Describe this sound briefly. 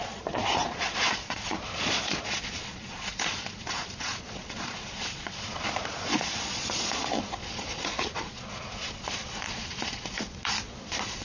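Origami paper being folded and creased by hand: irregular crisp rustles and clicks.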